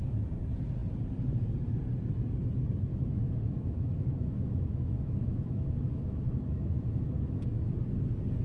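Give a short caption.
Steady low road rumble inside a moving car's cabin, the engine and tyre noise of the car driving along.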